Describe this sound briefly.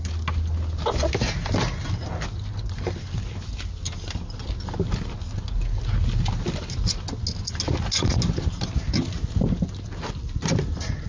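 Ferrets feeding on a whole pigeon: irregular wet crunching and clicking as they chew and tear at the carcass, with rustling of feathers and bedding.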